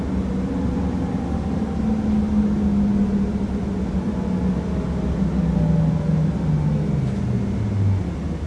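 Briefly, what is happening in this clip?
Diesel engine and drivetrain of a 2004 city bus heard from inside the passenger cabin while under way, a steady low hum with road noise.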